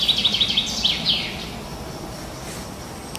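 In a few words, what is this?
songbird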